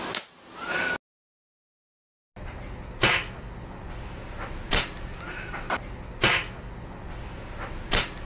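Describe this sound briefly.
Shots from a PP700W .22 PCP air rifle.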